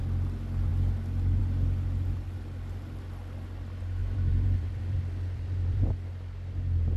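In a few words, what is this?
boat engine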